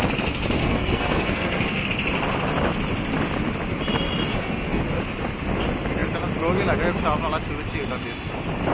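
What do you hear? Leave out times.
Street ambience: steady traffic noise with wind rumbling on the microphone and voices in the background, with a few short high beeps scattered through it.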